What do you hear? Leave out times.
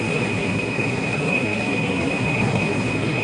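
Steady drone of running engine-room machinery, with a thin high whine held at one pitch; the large generator engine is kept running.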